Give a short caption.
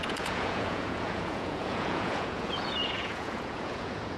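Sea ambience of waves and wind as a steady rushing bed.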